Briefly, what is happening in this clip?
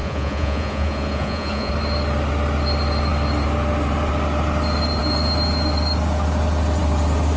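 Bulldozer's diesel engine running under load, with short high squeaks from its steel crawler tracks coming and going. The heavier working sound builds.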